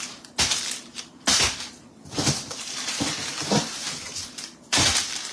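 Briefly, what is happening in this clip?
Goods being unpacked by hand from cardboard boxes.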